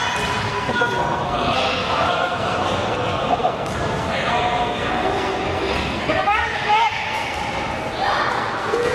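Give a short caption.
Indoor basketball game: a ball bouncing on a hardwood court amid indistinct voices echoing in a large gym.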